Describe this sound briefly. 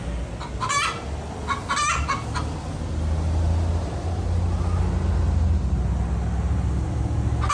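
Domestic hens cackling in short bursts of rapid, repeated clucks again and again.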